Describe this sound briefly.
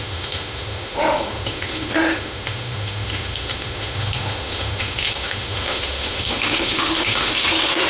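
Chicken wings frying in hot oil in a wok, sizzling and crackling steadily.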